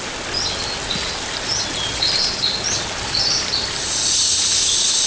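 A bird calling in short high notes, repeated about every half second. Near the end a loud burst of hissing noise lasts about a second.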